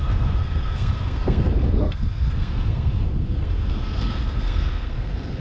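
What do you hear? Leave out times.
Steady wind rumble on the microphone while skiing downhill.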